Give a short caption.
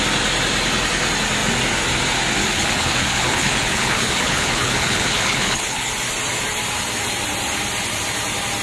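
Band sawmill running steadily with a hissing hum while the teak log is moved into place, its blade not yet in the wood.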